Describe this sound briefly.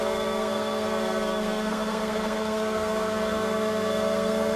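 Cordless random orbital sanders, a DeWalt DCW210 at speed 7 and a Flex FX3411, running flat out on an MDF board with 80-grit paper. The motor hum is steady, with strong, evenly spaced overtones and a thin high whine above them. The pitch and level waver slightly now and then as the pads are pressed and moved.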